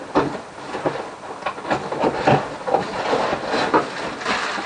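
Cardboard box and packing rustling and knocking as new parts are rummaged out of it by hand, with a sharp knock about half a second in and the loudest knock about two and a half seconds in.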